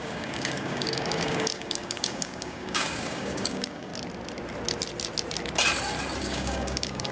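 Aerosol spray-paint can hissing in two short bursts, about two and a half seconds in and again about five and a half seconds in, the second one louder. There is a quick run of clicks near the start.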